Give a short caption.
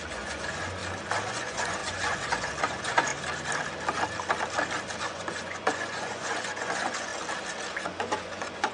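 A metal spoon stirring baking soda into water in a plastic tub, making many small irregular clicks and scrapes against the tub.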